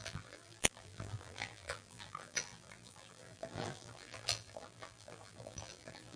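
Dog eating cereal: irregular crunching and clicking as it chews, with one sharp click about half a second in.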